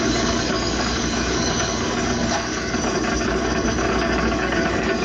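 Table saw running steadily, used to cut lengthwise glue-relief grooves into a wooden dowel, with one sharp click about halfway through.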